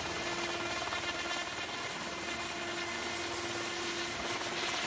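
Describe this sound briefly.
Ultrasport 496 ultralight helicopter flying overhead, its engine and rotors running steadily, with a constant hum and a thin high whine.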